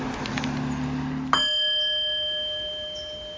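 A single bell-like chime struck about one and a half seconds in, ringing on one clear tone with higher overtones and slowly fading away. Before it, a steady outdoor hiss with a low hum.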